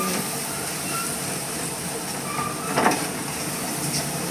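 A spatula scraping and stirring crumbled boondi laddoos in a metal kadhai, over a steady hiss, with one sharper knock of the spatula on the pan about two-thirds of the way through.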